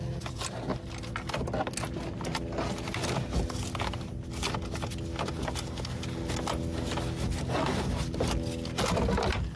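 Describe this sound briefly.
Clunks, clicks and scrapes of a car battery being set into its engine-bay tray and its terminals and hardware handled, over a steady low hum from a machine running nearby.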